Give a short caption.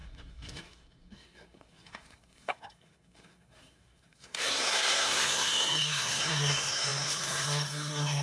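Light knocks and handling clicks.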